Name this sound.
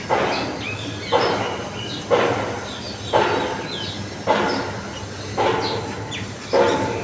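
parakeet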